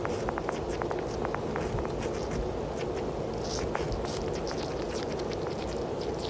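Two sugar gliders chewing and licking apple: a quick, irregular run of small wet clicks and smacks over steady background noise.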